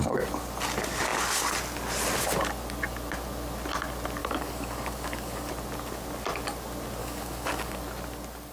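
Hands working a padded fabric shuttle bag and its power cables: a bump at the start, a couple of seconds of rustling, then a handful of scattered light clicks as the cable connectors are squeezed and pushed onto their terminals.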